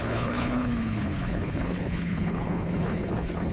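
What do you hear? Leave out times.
Yamaha XSR125's single-cylinder four-stroke engine under way.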